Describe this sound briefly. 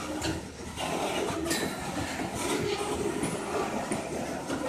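Covered hopper cars of a freight train rolling past close by: steel wheels on rail making a steady rumble, with an occasional click as wheels cross rail joints.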